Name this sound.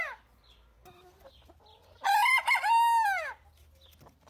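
chicken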